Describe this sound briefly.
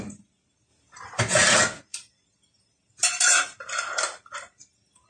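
Metal twist-off lid clinking and scraping against a glass jar as it is picked up and screwed on tight.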